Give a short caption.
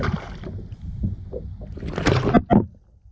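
Sea water sloshing against a plastic fishing kayak's hull.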